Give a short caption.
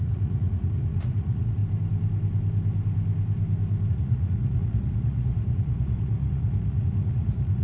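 Engine running with a steady deep hum.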